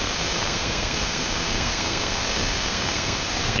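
Steady, even background hiss of the recording's noise floor, with no other sound in it; a man's voice starts just before the end.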